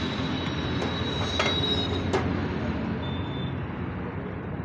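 Steady hiss of an egg omelette frying in an iron pan over a lit gas burner, with a few light clicks of utensils against the pan about one to two and a half seconds in.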